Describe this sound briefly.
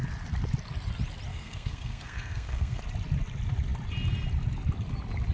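Water trickling and running into a flooded concrete roof slab being pond-cured, under a steady, uneven low rumble like wind buffeting the microphone.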